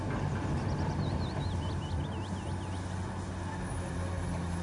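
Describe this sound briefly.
Large Cat 345C hydraulic excavator's diesel engine running steadily under load as it digs rock, a low, even drone.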